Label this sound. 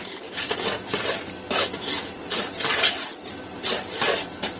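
ladle and pot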